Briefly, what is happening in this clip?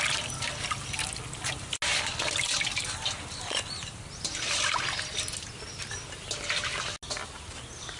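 A few sharp knife clicks cutting papaya-leaf stalks over a steel bowl.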